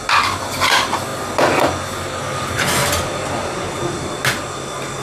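Light plastic mixing bowls knocking and clattering against each other, about five sharp knocks with a short soft hiss between them, as eggs are tipped from one bowl into a large plastic mixing bowl.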